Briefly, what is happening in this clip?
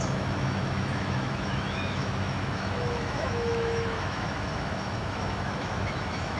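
Steady outdoor background noise with a low hum.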